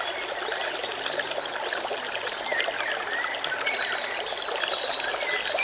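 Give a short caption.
Shallow rocky stream running over stones close by: a steady rush of water with constant small splashes.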